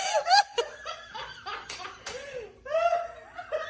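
A person laughing in a run of short bursts.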